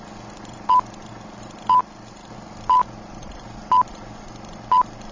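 Film-leader countdown beeps: a short, high, pure beep once a second, six times, over a steady background hiss.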